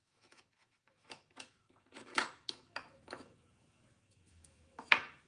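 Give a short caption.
Clicks, taps and clatters of small metal and wooden jig parts being handled.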